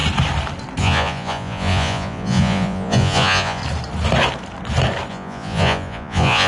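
A metal spoon stirring and tossing dry broken biscuit pieces and walnuts in a large saucepan: a crunchy rustling clatter in repeated strokes, with the spoon scraping and knocking against the pan.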